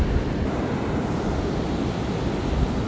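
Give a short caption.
Wind rumbling across the microphone over the steady wash of breaking surf.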